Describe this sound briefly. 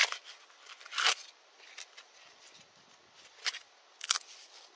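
Fresh ears of corn being husked by hand: sharp, irregular tearing and snapping of the green husks.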